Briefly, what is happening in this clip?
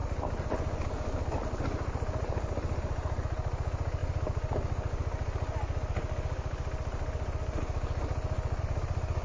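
Royal Enfield Himalayan 450's liquid-cooled single-cylinder engine running steadily at low revs, its radiator cooling fan switched on because the engine is hot.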